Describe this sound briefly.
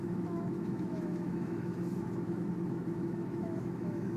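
Steady low drone of an Airbus A330-300's engines and airframe, heard from inside the passenger cabin as the airliner taxis after landing.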